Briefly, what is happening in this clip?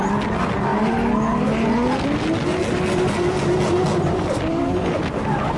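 Nissan Skyline R33's turbocharged RB25DET straight-six, heard from inside the cabin, revving up and down hard through a drift run with the tyres sliding on a wet track.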